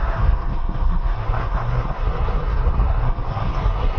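A Boeing 737-800's jet engines running at taxi power as it turns on the wet pavement: a steady rushing noise over a deep rumble.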